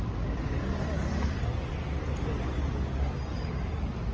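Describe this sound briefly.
Steady low rumble of street traffic, with voices talking in the background.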